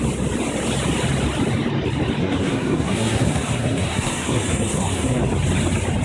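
Boat engine running steadily under way, a low hum that grows a little stronger near the end, with rushing wake water and wind buffeting the microphone.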